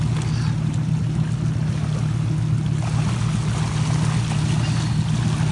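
Motorboat engine running steadily, a low even hum that does not change in pitch.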